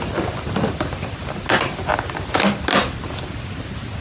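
Cardboard advent calendar door being opened by hand: light rustling of card, then three sharp snaps, the last the loudest.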